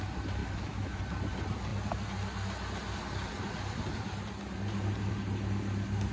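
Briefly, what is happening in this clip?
Outboard motor of a small aluminium fishing boat running steadily at speed, a low drone over the rush of wind and water.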